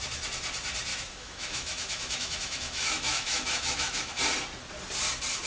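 Damp cloth rubbed quickly back and forth over a glazed, chalk-painted box, softening and blending the glaze. Faint, with brief pauses about a second in and again just before the five-second mark.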